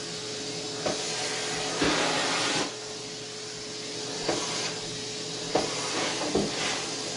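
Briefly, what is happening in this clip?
Numatic Hetty canister vacuum running steadily with a constant hum, its hand tool cleaning beard trimmings and nail clippings off a bathroom counter. A few sharp knocks cut in now and then.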